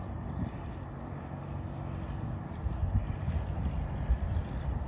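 Cessna 172's piston engine and propeller droning steadily as it flies past, mixed with gusts of wind buffeting the microphone.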